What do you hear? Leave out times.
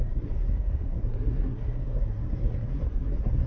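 Steady low road and wind noise inside a car's cabin, driving at highway speed.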